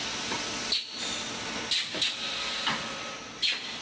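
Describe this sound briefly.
Two-station extrusion blow molding machine running its cycle.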